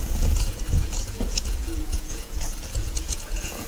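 Handling noise from a hand-held camera being turned: an uneven low rumble with a few faint clicks and knocks.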